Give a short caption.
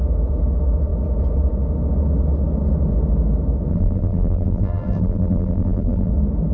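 An ÖBB diesel railcar running along the line, heard from the driver's cab: a steady low engine drone mixed with track rumble.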